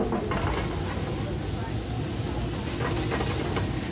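Squash, broccoli and okra sizzling in a wok over a high gas flame as the wok is tossed, a steady hiss with a few short knocks or scrapes of the pan.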